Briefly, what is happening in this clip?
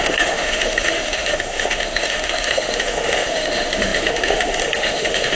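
Underwater ambience: a steady, muffled water noise with scattered faint clicks.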